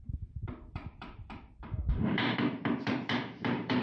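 Cordless drill's keyless chuck being hand-tightened on a bit: a quick run of sharp ratcheting clicks, about four a second, louder in the second half.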